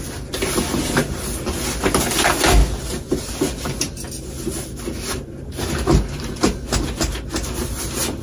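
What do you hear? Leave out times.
Cardboard shipping box being pulled open and folded flat around a fabric carrying bag: rubbing and rustling, broken by a handful of sharp cardboard knocks and cracks.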